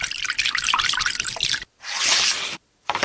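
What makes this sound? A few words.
liquid pouring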